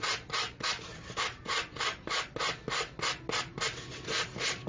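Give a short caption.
Hand sanding with a folded sheet of 3M sandpaper on a pink ball-jointed doll leg core.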